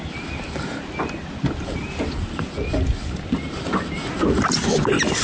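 Light knocks and handling noise of a person moving about in a small boat, with a burst of louder clatter about four and a half seconds in. Faint short chirps repeat in the background.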